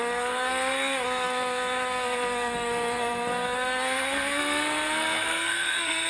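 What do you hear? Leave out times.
Sport motorcycle engine heard from on board while lapping a track, the revs climbing and falling in long sweeps as the bike speeds up and slows for corners.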